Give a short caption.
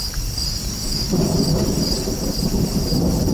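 Crickets chirping in a steady, evenly pulsing trill.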